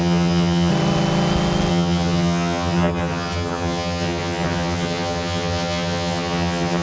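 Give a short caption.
A drone's electric motors and propellers humming steadily, heard from the camera on board, with a hiss of rushing air.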